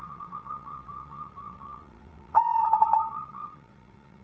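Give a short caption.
Zebra dove (perkutut) cooing.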